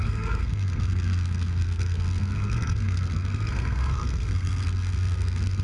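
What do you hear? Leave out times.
Snowmobile engine running under way with a steady low rumble.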